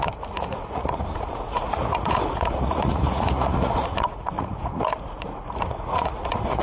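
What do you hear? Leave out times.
A player's footsteps moving over a forest floor, with gear knocking.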